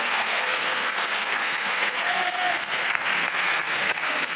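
A crowd of students applauding, many hands clapping steadily.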